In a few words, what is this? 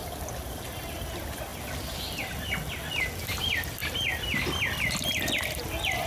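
bird, pouring water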